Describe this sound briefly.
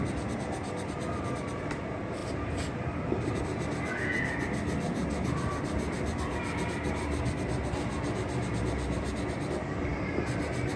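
Graphite pencil scratching and rubbing on paper during sketching and shading, continuous, over a steady low hum.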